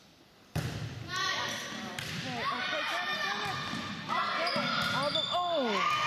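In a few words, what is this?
volleyball game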